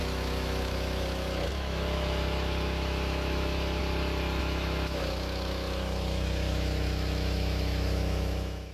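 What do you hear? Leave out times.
Pressure washer's small 6 hp Kohler single-cylinder engine running steadily at speed after a carburetor clean-out.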